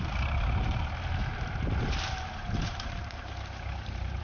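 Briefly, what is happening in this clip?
Diesel engine of a tractor-mounted sugarcane grab loader running steadily.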